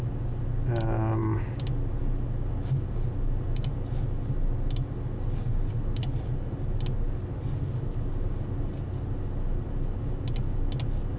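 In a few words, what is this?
computer mouse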